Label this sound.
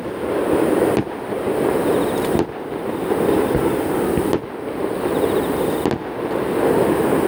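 fireworks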